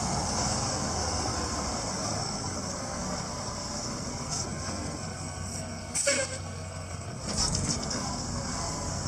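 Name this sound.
truck engine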